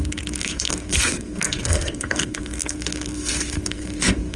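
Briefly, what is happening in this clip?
Slime being squeezed, kneaded and stretched by hand, giving off irregular sticky crackles and little pops as air pockets burst.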